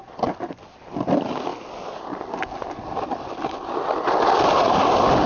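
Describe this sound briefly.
Snowboard sliding over packed snow: a few scattered clicks and crunches.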